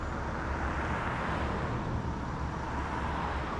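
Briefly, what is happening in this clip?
Road traffic noise: a steady low hum with vehicles passing one after another, each swelling and fading. The loudest pass.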